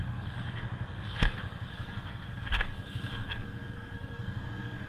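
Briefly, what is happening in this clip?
ATV engine idling steadily.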